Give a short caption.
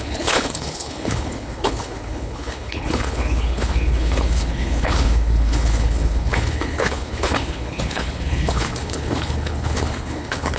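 Footsteps of people walking on a dirt and gravel trail, crunching at a walking pace, over a low rumble of wind or handling on the microphone.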